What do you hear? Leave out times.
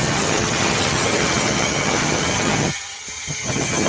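Angle grinder with a cut-off disc cutting through a sheet-steel cable tray in several passes, the loud grinding breaking off briefly between them.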